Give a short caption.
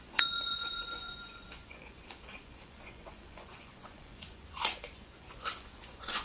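Close-up chewing and crunching as a man eats raw vegetables and chillies with minced buffalo larb.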